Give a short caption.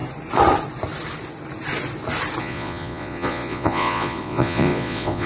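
Hands mixing crumbly maida dough in a steel paraat.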